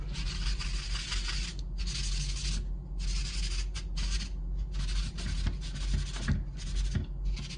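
A folded paper towel rubbing back and forth over willow charcoal on sketchbook paper, blending the tone. It makes a dry scrubbing noise in repeated strokes with brief pauses between them, over a faint steady low hum.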